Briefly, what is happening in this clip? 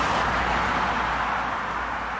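Road traffic passing.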